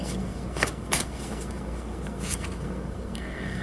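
A deck of tarot cards being shuffled by hand, faintly: soft sliding of the cards with a few scattered light clicks.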